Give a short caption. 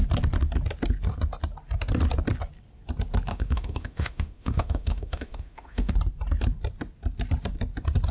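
Fast touch-typing on a Jelly Comb KE68 ergonomic keyboard's membrane keys: a dense run of key clicks in bursts, with brief pauses between them.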